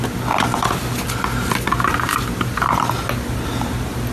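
A few faint, short clicks and squishes from the cut lid being pressed down into an opened can of tuna to squeeze out the liquid.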